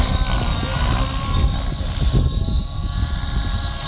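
Two nitro-powered radio-controlled helicopters flying aerobatics: a high engine and rotor whine that bends up and down in pitch over a low, uneven rumble, easing briefly about two and a half seconds in.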